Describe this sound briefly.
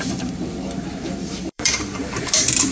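Hex key and spanner clicking and clinking against the bolts of a steel rowing-machine frame as a nut is worked loose, in irregular sharp ticks.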